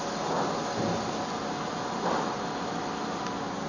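Steady mechanical hum of machine-shop room noise, with a few faint steady tones running through it and a couple of soft bumps about half a second and two seconds in.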